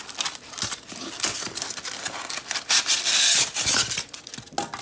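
Cardboard shipping box and plastic packing bag being pulled open by hand: rustling and scraping, a few sharp snaps, and the loudest rustle about two and a half seconds in.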